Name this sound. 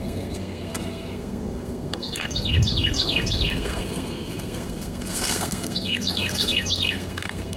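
bird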